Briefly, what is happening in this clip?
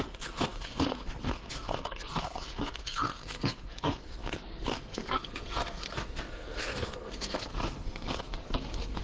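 Close-miked biting and crunching of a solid block of ice with red beans frozen in it: a dense run of cracks and crackles as the ice breaks between the teeth.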